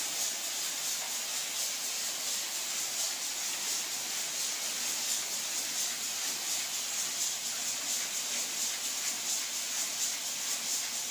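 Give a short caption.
Rotary egg-breaking machine running: a steady hissing machine noise with a fast, fine rattle, unchanging throughout.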